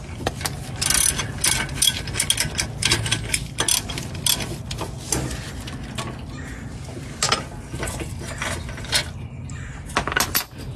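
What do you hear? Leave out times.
A ratchet wrench and socket being worked on the steel caliper bracket bolts of a front disc brake, making irregular metal clicks and clinks.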